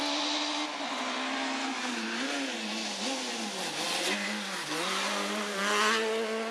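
Rally car engine revving hard. Its pitch dips briefly several times and climbs again, as on lifts and gear changes, and it drops away suddenly near the end.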